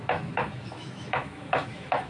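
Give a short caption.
Spatula knocking and scraping against the pan in about a dozen sharp clicks, in irregular runs, as an egg is scrambled into the frying noodles.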